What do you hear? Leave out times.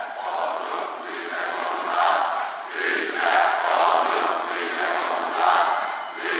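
A large audience chanting together in rhythm.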